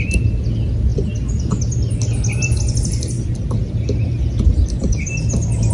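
Small birds chirping: a few short calls spaced a couple of seconds apart, with fainter high twittering, over a steady low rumble.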